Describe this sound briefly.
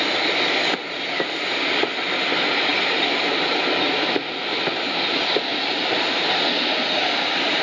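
Steam-hauled passenger train on the move, heard from an open carriage window: a steady rushing roar of wind and running noise, with the two steam locomotives working ahead and small irregular jolts in loudness.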